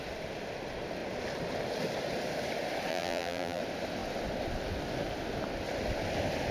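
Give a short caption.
Sea surf washing in over a rocky shore, a steady rush of waves, with wind buffeting the microphone in low rumbling gusts.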